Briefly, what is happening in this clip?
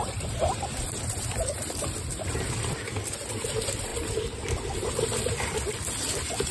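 Many guinea pigs munching lettuce leaves and shuffling through hay, a dense crackle of small bites and rustles, with a few short high squeaks now and then over a low steady rumble.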